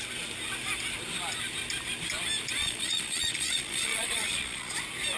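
Gulls calling over steady wind and ship noise: a scatter of short cries through the middle and a louder call near the end.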